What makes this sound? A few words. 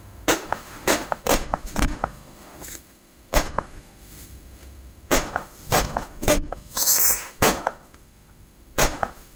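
firecracker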